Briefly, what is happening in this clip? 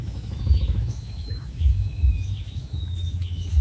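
Small birds chirping and whistling in short scattered calls over an uneven low rumble of wind on the microphone.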